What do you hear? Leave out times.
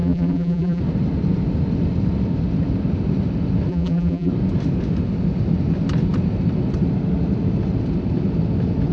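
Cabin noise of an Airbus A320-family airliner on final approach.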